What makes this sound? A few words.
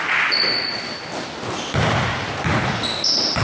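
basketball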